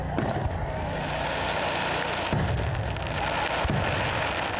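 Aerial fireworks shells bursting: three sharp bangs, one near the start, one about halfway and one a little before the end, over a steady hiss.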